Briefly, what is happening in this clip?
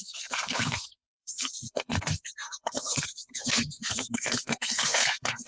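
Irregular rustling and light clicking from hands handling something close to the microphone, in uneven bursts of varying length with short gaps.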